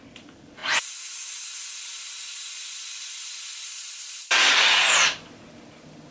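Shark FlexStyle air styler blowing air through its curling wand: a steady hiss, then a short, much louder blast about four and a half seconds in that ends with a falling whine.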